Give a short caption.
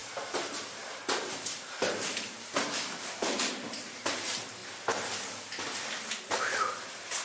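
Footsteps climbing stone steps in a narrow rock-cut tunnel: a continuous run of irregular taps and scuffs.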